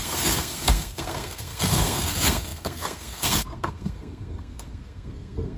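Thin plastic bags crinkling and seed grain pattering as it is poured out of them, a rustling, crackling noise. A little over halfway through it stops, leaving a few light clicks of a clear plastic tray being handled.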